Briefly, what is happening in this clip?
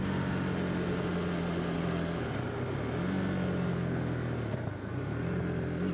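KTM RC390's single-cylinder engine through an Akrapovic slip-on exhaust, running under way and changing pitch with the throttle and gears.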